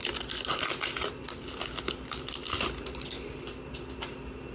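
Foil Pokémon booster-pack wrapper crinkling and crackling as it is handled, loudest about a second in and dying down after about three seconds.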